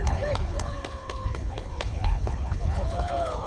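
Voices of passing people chatting, over a steady low rumble, with a few sharp clicks.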